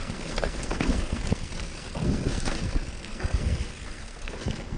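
Vitus Sentier hardtail mountain bike on Maxxis Ardent tubeless tyres riding a rough dirt trail: a steady low rumble of tyres over dirt and roots, with scattered knocks and rattles from the bike.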